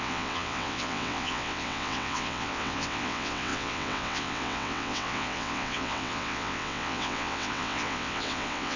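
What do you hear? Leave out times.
Shallow rocky stream trickling steadily, with scattered small sharp clicks over it.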